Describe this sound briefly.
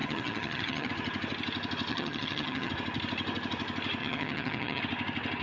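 Engine running steadily, driving a large belt-driven band saw as a log is fed through the blade. The hum does not change.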